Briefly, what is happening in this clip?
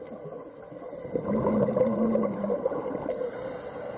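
Scuba diver breathing through a regulator underwater.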